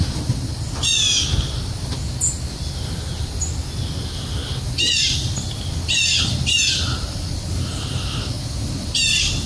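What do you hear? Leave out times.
Small birds chirping.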